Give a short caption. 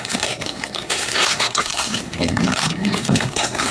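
Foil wrapper of a 2019 Bowman Draft jumbo card pack crinkling and tearing in the hands as the pack is opened. It is a faint, continuous run of small crackles, with a few louder ones.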